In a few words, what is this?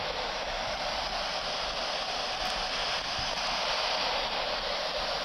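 radio static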